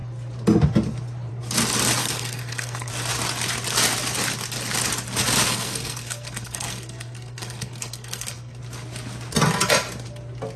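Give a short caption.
Wrapping crinkling and rustling as it is handled, on and off, with a few sharp knocks.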